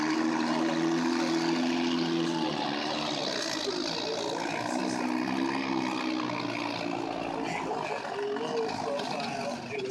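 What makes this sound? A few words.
vehicle engine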